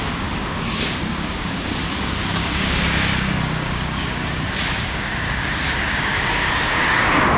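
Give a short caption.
Road traffic: a steady rumble of engines.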